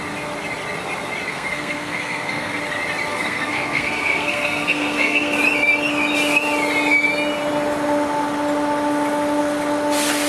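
Merseyrail electric multiple unit approaching, its steady motor hum growing louder. A wavering high squeal sounds through the first half, and a rush of noise comes in near the end as the train draws level.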